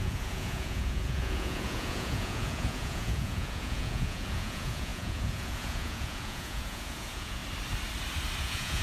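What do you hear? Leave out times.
Steady city street noise with traffic going by and wind buffeting the microphone, with no single event standing out.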